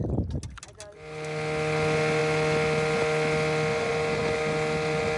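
Two-stroke 7.5 hp Mercury outboard motor running at a steady throttle with the boat under way, coming in loud about a second in after a stretch of wind noise and clicks.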